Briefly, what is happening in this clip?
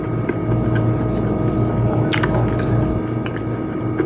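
A man chewing and biting nuts.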